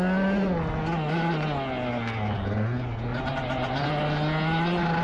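Dirt bike engine being ridden under throttle: the pitch rises to about half a second in, falls away over the next two seconds as the throttle is eased, then climbs steadily again as the bike accelerates.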